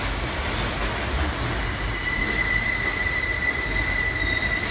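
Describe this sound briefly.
R160B New York City subway train rolling on curved track with a steady low rumble.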